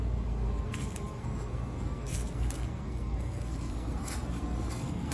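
Footsteps, about six soft, crunchy steps at an uneven pace, over a steady low rumble of wind on the microphone.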